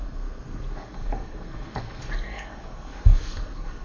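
Low room noise with a few faint clicks and one dull low thump a little past three seconds in.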